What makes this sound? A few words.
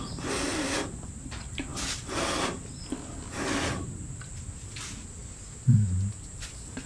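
blowing breath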